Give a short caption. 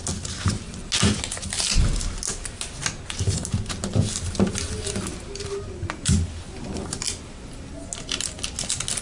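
Paper and photos being handled on a tabletop: irregular light taps, clicks and rustles as pictures are pressed and stuck down onto construction paper, with occasional crinkles.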